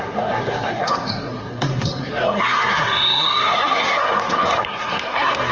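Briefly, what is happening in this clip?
Indoor volleyball rally in a gymnasium.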